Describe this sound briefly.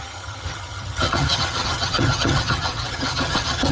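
A frying pan being worked on the stove.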